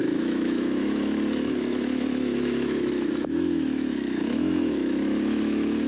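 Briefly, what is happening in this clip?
KTM 500 EXC dirt bike's single-cylinder four-stroke engine running under load on a muddy trail, its pitch rising and falling constantly as the throttle is worked.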